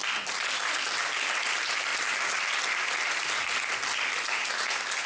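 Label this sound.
audience applause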